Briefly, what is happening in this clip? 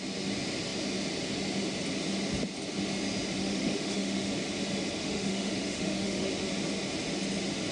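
Cabin noise of a Boeing 757-300 airliner taxiing after landing: the jet engines at low power give a steady rush with a steady low hum.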